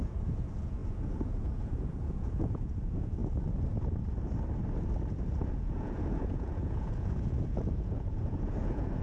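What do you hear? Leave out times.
Wind buffeting an action camera's microphone while riding down a groomed ski run, a steady loud rush.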